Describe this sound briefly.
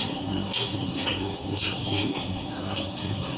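Close-up eating sounds of a person eating rice by hand: chewing and mouth clicks, and fingers mixing rice on a steel plate. It comes across as many short, irregular clicks over a steady faint hum.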